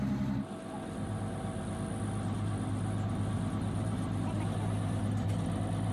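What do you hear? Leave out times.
Wheel loader's diesel engine idling steadily, its note changing abruptly a few times.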